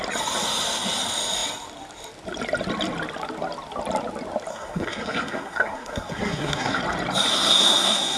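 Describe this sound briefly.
Scuba diver breathing through a regulator underwater.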